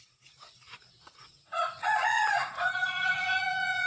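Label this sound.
rooster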